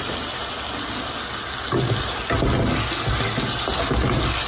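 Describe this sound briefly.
Onion-and-spice masala sizzling in an aluminium pot.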